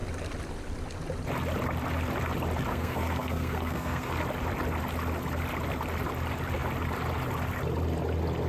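Steady rush and splash of water around a fishing kayak, over a low steady hum; the water sound gets louder about one and a half seconds in.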